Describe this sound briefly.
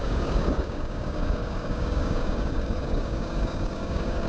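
Motorcycle running steadily at highway speed, its engine note under heavy wind rush on the microphone.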